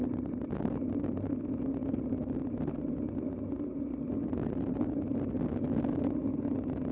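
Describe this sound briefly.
Mountain bike rolling fast along a forest road, heard from the bike: a steady hum of the tyres on the tarmac mixed with rushing wind and small rattles over the bumps.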